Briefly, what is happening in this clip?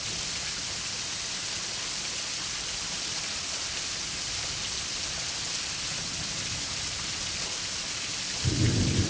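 Steady rain falling.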